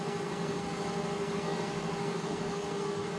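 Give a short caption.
MBTA HSP46 diesel locomotive standing and running with a steady, loud hum.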